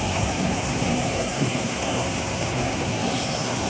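Steady rush of river water flowing at a weir, an even, unbroken wash of noise. A faint rising tone sounds high up about three seconds in.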